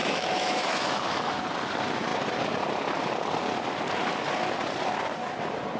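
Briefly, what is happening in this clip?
Electric inflatable-booth blower running with a steady hum, as air rushes out through the unzipped side of the inflatable paint booth.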